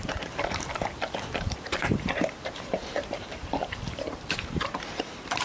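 A Weimaraner eating raw food out of a stainless steel bowl: irregular chewing and biting, with a sharp crunch about one and a half seconds in.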